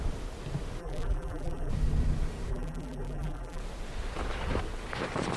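Wind on the microphone: a low, uneven rumble over a steady hiss of breeze. Near the end, short soft rustling sounds begin.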